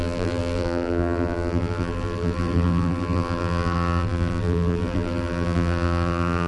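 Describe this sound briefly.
KTM 1290 Super Duke R's V-twin engine pulling hard under acceleration.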